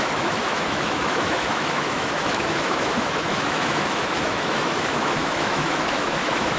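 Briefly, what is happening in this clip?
River water running over boulders: a steady, even rush with no pauses.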